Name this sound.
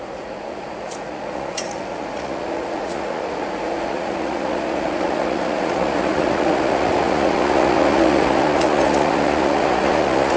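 electric motor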